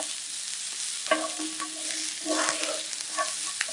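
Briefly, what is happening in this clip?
A wooden spoon stirs chopped onion and garlic sautéing in olive oil in a frying pan.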